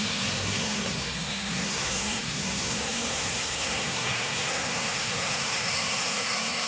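Limited Pro Stock pulling tractor's turbocharged diesel engine at full throttle under load, pulling the sled: a loud, steady drone with a high whistle above it. The pitch sags about a second in, then comes back up.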